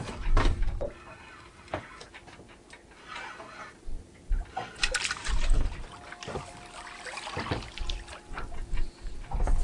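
Irregular knocks, splashes and handling noise as a fish is reeled up to a small boat and lifted aboard on the line, with gusts of low rumble on the microphone.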